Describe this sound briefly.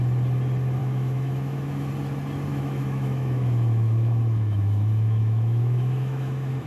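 Rock-crawling Jeep's engine working under load as it climbs a rock ledge.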